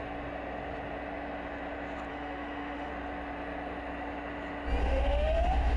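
Steady underwater hum. About five seconds in, a killer whale close to the underwater microphone gives a loud rising call with a pulsing low rumble under it, lasting over a second and cutting off suddenly.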